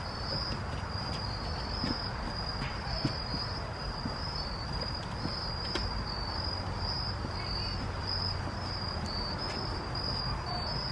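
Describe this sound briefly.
Crickets chirping in a steady, pulsing high trill. Under it, a blanket rustles and there are a few light knocks and clicks as it is handled inside a wooden shelter.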